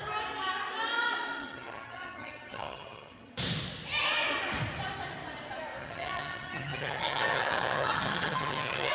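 Volleyball being struck during a rally in a gymnasium: a sharp hit about three and a half seconds in, likely the serve, then several more hits roughly every one to two seconds, ringing in the large hall. Players' and spectators' high voices call and shout throughout.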